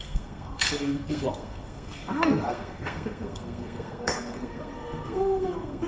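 Spoons and ceramic dishes clinking at a meal table, with two sharper clinks, one about a second in and one just past four seconds.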